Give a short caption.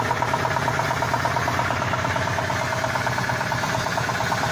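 Small single-cylinder horizontal diesel engine running steadily with a fast, even beat. It is driving a pan granulator through a belt and gearbox.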